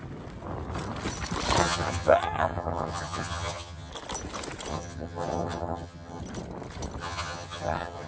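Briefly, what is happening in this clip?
An electric mountain bike ridden fast over a bumpy dirt trail: uneven rattling and knocking of the bike over the ground, with tyre and wind noise.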